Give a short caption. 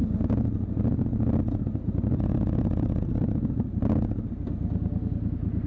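Triumph Scrambler 1200 XC's 1200 cc parallel-twin engine running while the bike rides at low speed, the throttle opening and closing.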